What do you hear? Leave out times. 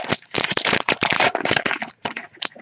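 A trading-card pack's wrapper crinkling and crackling as the pack is opened.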